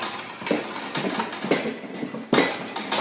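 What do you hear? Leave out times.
White metal pet gate rattling and clinking in irregular knocks as an animal pushes against its bars.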